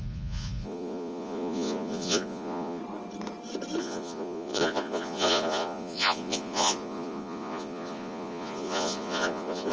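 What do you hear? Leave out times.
Green painter's tape being pulled off its roll, torn and smoothed down onto a 3D printer's aluminium bed: scratchy peeling and rubbing with scattered sharp clicks and taps.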